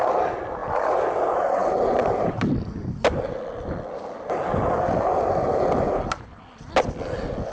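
Skateboard wheels rolling over concrete, broken by a sharp clack of the board about three seconds in. After more rolling come two more clacks near the end, the second the loudest.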